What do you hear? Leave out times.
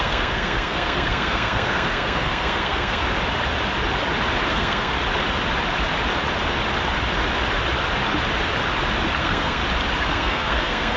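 Steady rushing of flowing river water, an even unbroken hiss.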